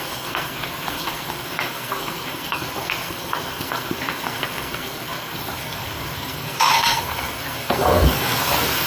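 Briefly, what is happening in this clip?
Wooden spatula stirring chicken and vegetables in a metal kadai, with light scattered knocks and scrapes against the pan.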